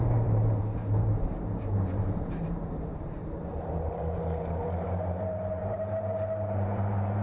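Racing truck's turbodiesel engine running hard at steady high revs, heard from an onboard camera, with a few short clicks about one and a half seconds in.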